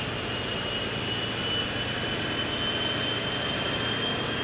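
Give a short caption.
An InterCity 125 (Class 43 HST) with Paxman Valenta engines pulling away from the platform.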